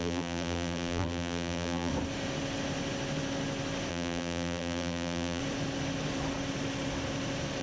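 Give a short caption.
Toyota 2UZ-FE 4.7-litre V8 idling steadily with a constant hum, its cam timing just corrected after a loose cam sprocket threw it out of time.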